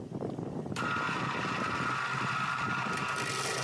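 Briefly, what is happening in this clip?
Wood lathe running with a steady whine while a tool or abrasive rubs against the spinning wood.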